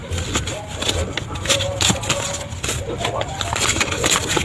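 Paper envelopes and banknotes rustling and crinkling as they are handled and opened, a run of short crackles.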